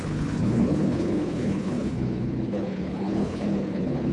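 Turbocharged BMW M50 straight-six in a BMW E36 running steadily, heard at the tailpipe. It is running rich, flooding fuel, because fuel pressure is about a bar too high.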